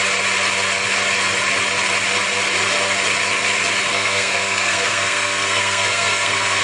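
Electric blender grinding dried eggshells into powder, its motor running at a steady high speed with a gritty whirr. Near the end it is switched off at the knob and the motor spins down with a falling pitch.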